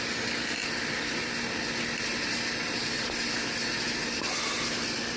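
A few light metal clicks, four in all, as lug nuts are turned by hand onto a trailer wheel's studs, over steady background hiss with a faint hum.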